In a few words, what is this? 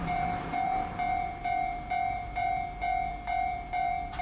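crossing bell, train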